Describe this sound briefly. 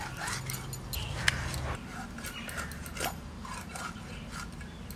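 Rohu fish being sliced into steaks on a boti, an upright curved kitchen blade, with irregular sharp clicks as the blade cuts through the fish, over a steady low hum.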